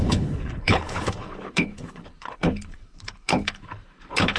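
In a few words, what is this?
pickaxe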